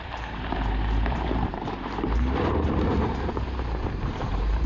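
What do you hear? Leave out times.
Wind buffeting the microphone.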